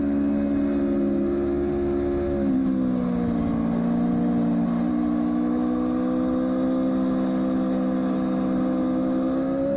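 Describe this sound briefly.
Aprilia superbike engine at race pace, heard from on board: the engine note climbs and falls through gear changes and throttle.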